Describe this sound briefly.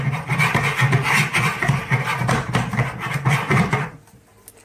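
Metal food tins knocking and clicking against each other and a wooden worktop as they are stacked.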